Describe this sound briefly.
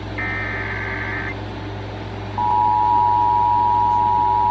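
Emergency Alert System broadcast over the radio: three short screeching bursts of the SAME data header.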